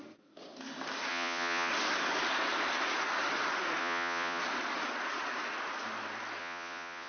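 The last notes of a classical guitar die away, then an audience bursts into applause about half a second in, building quickly and then slowly tapering off.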